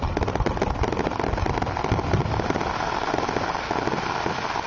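Fireworks display with many aerial shells bursting close together: a loud, dense, continuous crackle of rapid pops and bangs.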